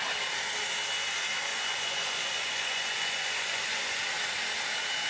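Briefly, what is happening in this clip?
Drybar Double Shot oval blow-dryer brush running steadily: a hot-air styling brush blowing a constant rush of air with a thin high whine over it.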